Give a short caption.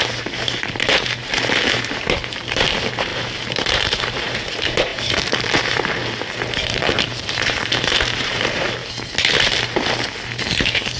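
Blocks of dyed gym chalk crushed and crumbled between the fingers into loose chalk powder: a dense, irregular run of dry crunching and crackling.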